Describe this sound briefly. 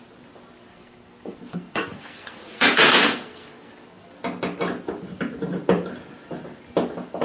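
Hand screwdriver tightening the screws of a stainless steel recessed toilet paper holder: a long run of small metal clicks and scrapes as the screws draw the holder and its rear bracket tight against the wall.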